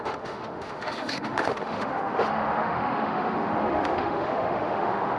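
Clicks, knocks and rattles as the folded handlebar stem of a DYU C3 14-inch folding e-bike is raised and its foam packing pulled off. A steady rushing background noise builds up about two seconds in and holds.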